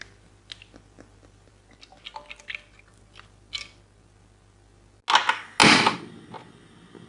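A gas stove burner being lit. After a few faint taps, there is a short clatter from the knob and igniter, then one loud sharp click with a brief rush as the burner catches.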